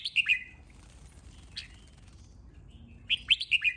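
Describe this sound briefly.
Red-whiskered bulbul singing.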